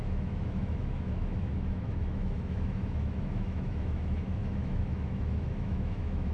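Combine harvester running while cutting, heard from inside the cab: a steady low drone of engine and threshing machinery with a few constant tones above it.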